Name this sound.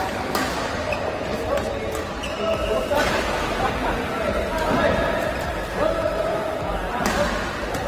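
badminton racket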